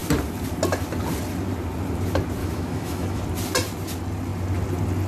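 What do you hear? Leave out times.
Mutton in yogurt masala being stirred in an aluminium pressure-cooker pot with a wooden spoon: scattered knocks and scrapes of the spoon against the pot, a few of them sharp, over a steady low hum.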